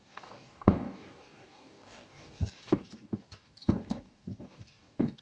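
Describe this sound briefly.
Irregular clicks, taps and light knocks of small metal parts being handled: a Honda distributor's housing and internals being put back together by hand, with a screwdriver working its screws and parts set down on a wooden table.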